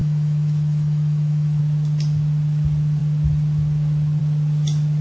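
A steady low hum, a single unchanging tone, with two faint small clicks about two seconds in and near the end as the plastic wire manager is fitted over the cable cores.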